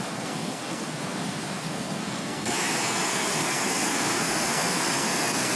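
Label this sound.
river rapids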